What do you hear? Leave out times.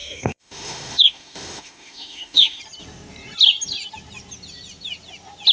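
Small birds chirping.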